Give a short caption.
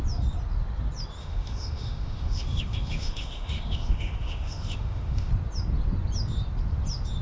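Small songbirds chirping and twittering: many short, high chirps and quick trills, scattered throughout, over a low rumble.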